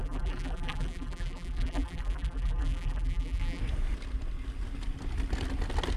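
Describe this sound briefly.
Pivot Switchblade mountain bike riding fast down a dirt forest trail: a steady heavy rumble of tyres rolling over dirt and leaves, with frequent clicks and rattles from the bike over bumps.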